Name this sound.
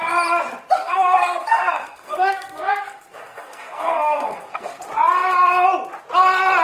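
man yelling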